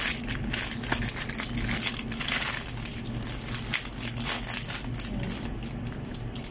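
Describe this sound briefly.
Plastic packaging crinkling and rustling irregularly as it is handled and opened.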